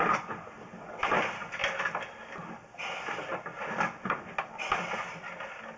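Irregular clicks, knocks and scraping as a sewer inspection camera's push cable is fed deeper into the drain line, with a few short stretches of rushing noise.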